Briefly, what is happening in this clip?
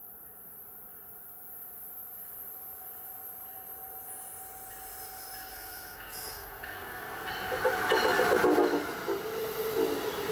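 Amtrak Northeast Regional passenger train approaching and passing at speed.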